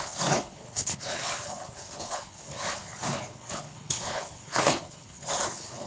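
Hairbrush strokes through long tangled hair, a faint scratchy swish with each stroke, about two a second.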